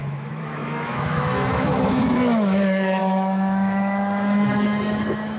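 Rally car passing at speed on a tarmac stage. Its engine note drops in pitch as it goes by about two and a half seconds in, then holds a steady high note as it pulls away.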